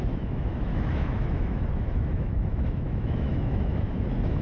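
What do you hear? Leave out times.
Steady wind buffeting on the microphone and road noise from a BMW i3s electric car driving along at speed, a heavy, even low rumble with no engine note.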